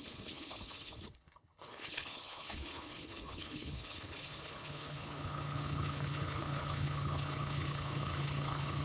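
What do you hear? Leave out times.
Water running from an open kitchen faucet while the RV's electric water pump runs to hold line pressure. The pump is now controlled by a newly fitted well-pump pressure switch.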